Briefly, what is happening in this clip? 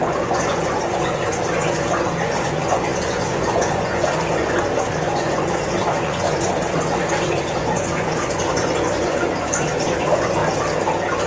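A steady rushing hiss with a low hum under it, and small faint clicks now and then.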